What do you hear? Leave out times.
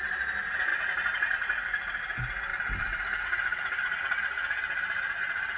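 N gauge model of a class 74 electro-diesel locomotive running with DCC sound from a small sugar-cube speaker: a steady high electric hum over the rattle of the train's wheels on the track.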